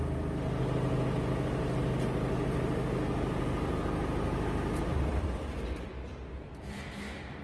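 Vehicle engine idling steadily, then winding down and going quiet about five and a half seconds in, with rubbing and handling noise close by.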